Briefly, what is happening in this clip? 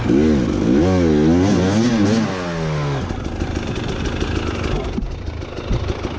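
Dirt bike engines climbing a rocky trail.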